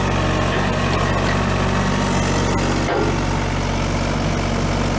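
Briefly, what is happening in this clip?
Kubota mini excavator's diesel engine running steadily under load while the boom and bucket work through brush.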